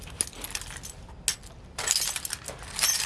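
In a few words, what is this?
keys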